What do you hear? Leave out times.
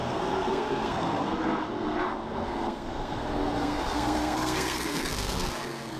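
Short-track stock car engines running at racing speed around an oval, rising and falling in pitch as the cars accelerate on the straights and lift for the turns. A few louder swells mark cars passing close by.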